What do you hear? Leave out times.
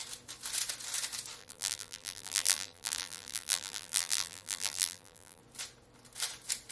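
5x5 Rubik's cube being turned fast by hand: rapid bursts of plastic clacking as the layers rotate, broken by short pauses. A faint steady hum lies underneath.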